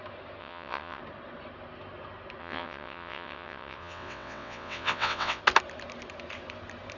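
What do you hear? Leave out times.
Computer keyboard typing: scattered key clicks.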